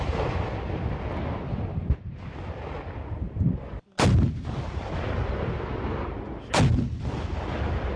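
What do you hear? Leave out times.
AT4 anti-tank rocket launchers firing.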